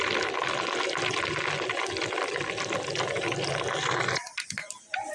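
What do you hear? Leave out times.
Cooking oil heating in a clay cooking pot, crackling and sizzling.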